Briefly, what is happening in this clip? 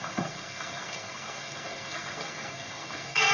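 Gravy simmering in an aluminium kadhai on a gas stove, a steady low bubbling hiss.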